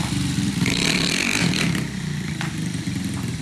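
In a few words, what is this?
moped engine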